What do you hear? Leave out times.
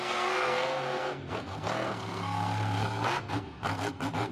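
Monster truck's engine revving hard while driving on a dirt track.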